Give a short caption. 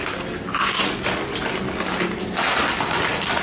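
Lay's potato chips crunching as they are chewed, mixed with the crinkling of the foil chip packets being handled, in irregular bursts.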